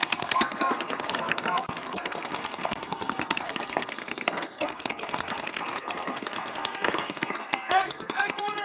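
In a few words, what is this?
paintball marker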